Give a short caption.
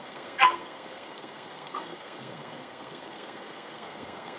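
Puppies barking in short bursts while playing tug of war over a cloth.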